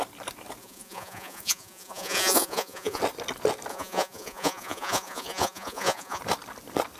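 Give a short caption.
Close-miked chewing of japchae noodles.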